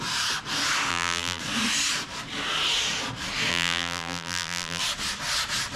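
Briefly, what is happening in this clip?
Wooden cabinet doors being sanded by hand with sandpaper in quick back-and-forth strokes, smoothing them for lacquer paint.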